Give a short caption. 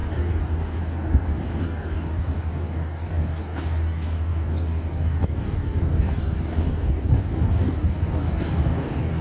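CFR class 82 (LDH 125) diesel-hydraulic locomotive running under power as it hauls passenger coaches past, a steady low engine drone growing louder as it nears.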